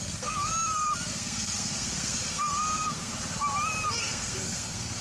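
Juvenile long-tailed macaque giving three short whimpering coos, a plaintive crying call, over a steady low hum.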